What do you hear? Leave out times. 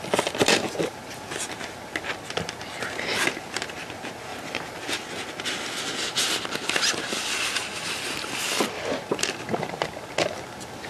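Plastic DVD case snapping open with a few sharp clicks.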